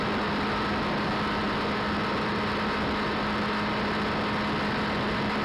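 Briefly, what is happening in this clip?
Motorcycle engine running steadily at highway cruising speed, a constant hum under a rush of wind and road noise.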